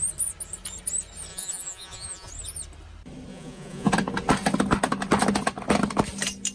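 Rubber ducks squeaking in a quick string of high, bending squeaks as a car tyre rolls over them. After a cut, a car engine runs low and steady while the tyre crushes a row of aluminium drink cans, a dense, loud crackle of crumpling metal for about three seconds.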